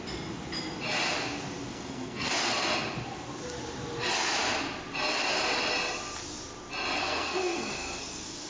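Tobu 10030-series six-car electric train pulling into the platform and braking to a stop, its air brakes letting off repeated bursts of hissing, each about a second long, over a low rumble of the train.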